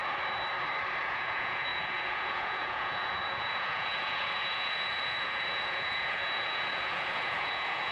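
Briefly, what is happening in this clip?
Boeing 747-400's four jet engines at taxi power: a steady jet roar with a high, even whine on top.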